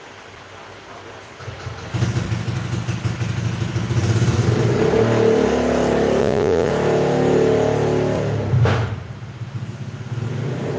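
An engine starts running about one and a half seconds in and revs up, then holds steady and loud. There is a sharp click about eight and a half seconds in, after which it drops back and keeps running.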